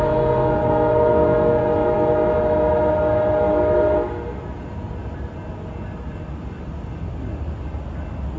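Passenger train horn held on one long multi-note chord, cutting off suddenly about four seconds in. The rumble of the departing diesel train then carries on more quietly.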